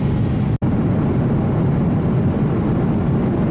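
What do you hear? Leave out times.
Airliner cabin noise: a loud, steady, low rumble with a few brief dropouts.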